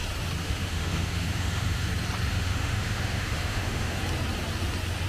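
Steady low hum of an idling engine, even throughout, with a faint hiss above it.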